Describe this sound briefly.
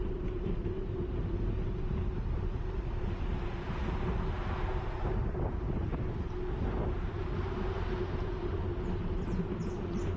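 Riding noise of a bicycle picked up by a GoPro: a steady low rumble of tyres on pavement and wind on the microphone, with a constant low hum.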